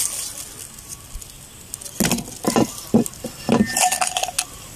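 Bundle of steel bicycle spokes clinking and knocking as it is handled and laid down on a wooden table: a quiet start, then a handful of sharp metallic clinks over the second half.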